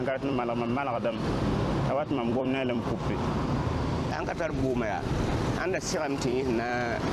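A man talking in Mooré, with a steady low rumble of street traffic underneath.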